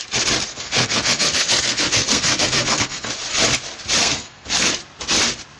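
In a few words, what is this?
rasp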